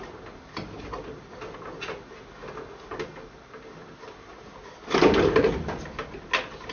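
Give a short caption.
Scattered clicks, knocks and rustles of wires being pushed and tucked back into a furnace's sheet-metal electrical compartment.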